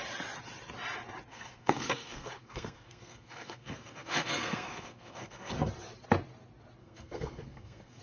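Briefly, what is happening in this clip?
Cardboard shipping box being handled and opened by hand: cardboard rubbing and scraping, with many sharp knocks and taps against the desk.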